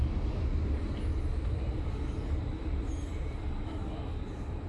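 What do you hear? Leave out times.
MTR Kwun Tong Line M-Train heard from inside the car while running, with steady wheel and running noise and a thin high whine.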